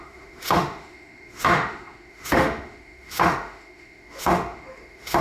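A cleaver chopping a carrot into rounds on a wooden cutting board: seven sharp, evenly spaced chops, a little under one a second.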